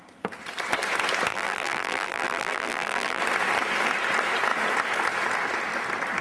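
Audience applauding, building up within the first second, holding steady, then easing off near the end.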